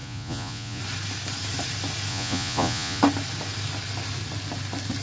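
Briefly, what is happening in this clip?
Onion, tomato and cashew masala paste sizzling in a non-stick frying pan as it is stirred with a silicone spatula, with a few light knocks of the spatula on the pan.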